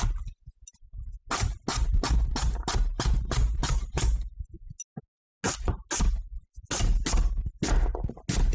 Sound effects > Objects / House appliances
Knife slicing a carrot at different speeds - low, medium and fast. Recorded with Zoom H6 and SGH-6 Shotgun mic capsule.